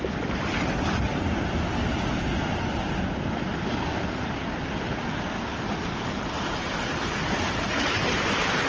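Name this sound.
ocean surf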